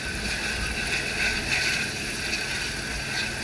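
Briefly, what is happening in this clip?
Helicopter hovering close overhead: a steady turbine whine with the rotor's beat underneath, loud and unbroken.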